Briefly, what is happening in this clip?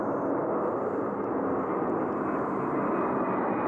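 McDonnell Douglas MD-11F's three Pratt & Whitney PW4460 turbofans at takeoff thrust as the jet climbs out.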